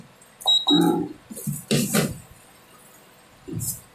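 Sugar poured from a plastic jar into a steel kadhai of halwa batter, in about four short pours with light clinks and knocks of the jar.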